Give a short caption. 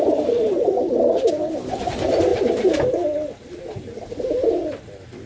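A loft full of domestic pigeons cooing, many birds at once in a continuous overlapping chorus.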